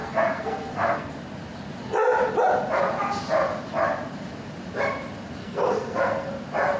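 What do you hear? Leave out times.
Dogs barking in a shelter kennel.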